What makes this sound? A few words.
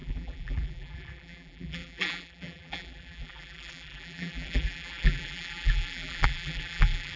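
ski boots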